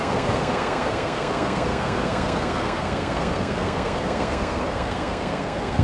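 River water rushing steadily over a rocky boulder run. Two brief low thumps, one just after the start and one near the end.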